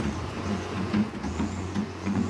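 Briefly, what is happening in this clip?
Diesel engine of a dump truck revving hard under load, its pitch rising and falling, as the truck drives free of the rut it was stuck in with an excavator pushing behind it.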